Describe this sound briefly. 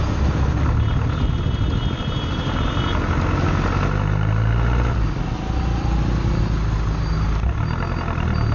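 Exhaust note of a Ford Aspire TDCi's four-cylinder turbodiesel through a partial free-flow exhaust with an extension tip, heard at the tailpipe while driving: a low burble that swells and eases with the throttle, over road noise. Short high beeps from other traffic cut in a few times.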